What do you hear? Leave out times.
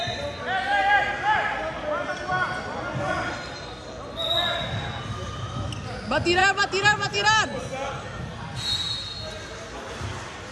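A basketball bouncing on a hardwood gym floor during play, in a large echoing hall.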